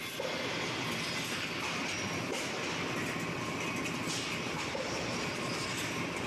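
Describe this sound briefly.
Wire straightening-and-cutting machine running on galvanised wire, drawing it off the coil: a steady metallic rattle with a high whine, and occasional sharp clicks.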